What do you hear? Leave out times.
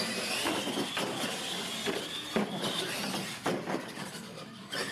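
Electric radio-controlled monster trucks racing: motors whining, rising and falling in pitch with the throttle, over the noise of their big tyres on a hard floor, with several sharp knocks as they hit and land off the jumps.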